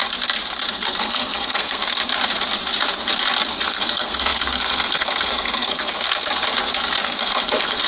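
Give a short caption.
Steady rain on a window: a dense, even stream of fine drop ticks over a hiss, with no change in strength.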